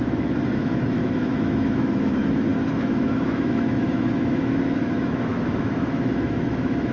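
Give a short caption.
Car driving, with engine and road noise heard from inside the cabin, a steady low rumble and hum that grows gradually louder.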